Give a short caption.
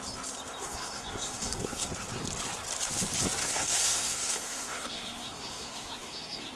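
Belgian Shepherd Groenendael dogs moving about.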